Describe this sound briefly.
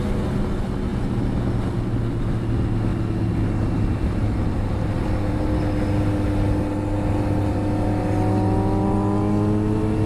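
Kawasaki Z900's inline-four engine running under way, its exhaust fitted with a dB killer baffle, over a steady rushing noise.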